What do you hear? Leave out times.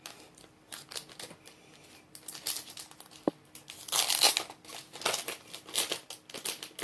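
A foil Pokémon trading-card booster pack being torn open by hand.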